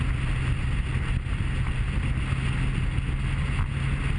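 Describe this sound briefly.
BMW K1300S motorcycle's inline-four engine running at a steady cruise, mixed with heavy wind rush over the camera's microphone.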